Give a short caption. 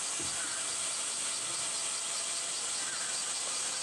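Summer cicada chorus.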